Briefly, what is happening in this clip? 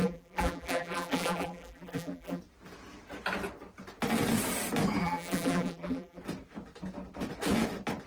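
Irregular small clicks, taps and rustles of hands handling a model airplane's rudder while a hinge pin is pushed up through it from the bottom.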